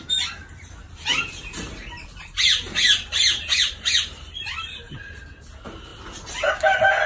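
Caged Alexandrine parakeets ('raw' parrots) screeching: a few single shrill calls, then a quick run of five about three a second, and a longer, harsher squawk near the end.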